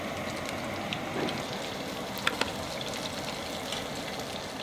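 Hot oil in a deep fryer sizzling steadily with scattered crackles and a couple of sharper pops about two and a half seconds in, as a bass egg sac deep-fries.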